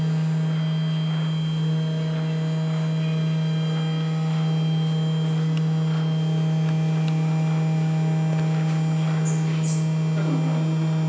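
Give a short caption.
Desktop CNC PCB milling machine running as it slowly mills a shape: its small DC spindle motor gives a loud steady low hum. Fainter, higher thin tones start and stop several times as the axes move.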